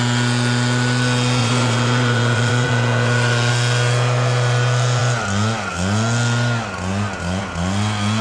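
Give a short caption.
Gas backpack leaf blower running at full throttle.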